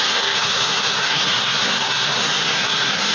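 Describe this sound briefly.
Walk-behind rice reaper's small engine running steadily under load as it cuts standing rice.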